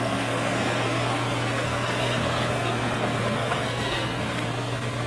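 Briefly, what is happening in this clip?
Heavy diesel engines working under load.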